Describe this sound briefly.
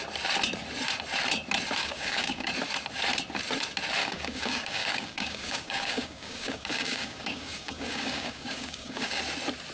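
Sewer inspection camera being pushed along a drain pipe on its push cable.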